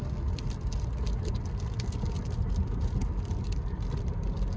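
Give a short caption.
Car driving, heard from inside the cabin: a steady low rumble of road and engine noise, with scattered faint ticks of light raindrops hitting the windshield.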